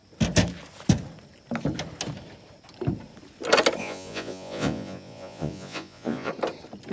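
Irregular knocks and thumps on a small aluminum jon boat's hull and seats as people step about in it and handle gear, about a dozen hits spread unevenly.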